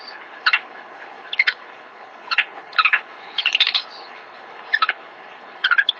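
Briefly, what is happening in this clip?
A young macaque giving short, sharp distress calls over and over while a snake is coiled around its body.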